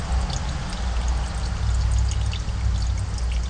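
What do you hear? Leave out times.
Steady ambient noise.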